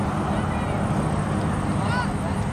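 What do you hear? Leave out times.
A steady low motor drone that rises and falls in pitch a few times.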